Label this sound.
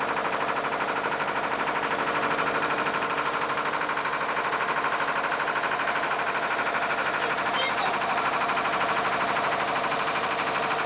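boat engine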